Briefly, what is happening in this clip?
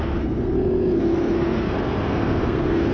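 Kawasaki Ninja ZX-9R inline-four sport bike running under way, its engine note rising and falling several times with the throttle, over a continuous rush of wind and tyre noise on wet road.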